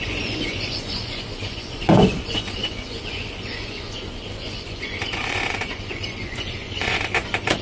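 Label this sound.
metal parts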